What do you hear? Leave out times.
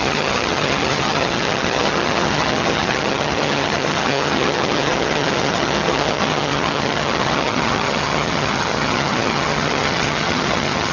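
Surf washing onto a rocky shore.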